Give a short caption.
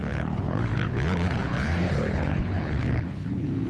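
Several motocross bikes racing on a dirt track, their engines revving up and down over and over as the riders accelerate, back off and accelerate again.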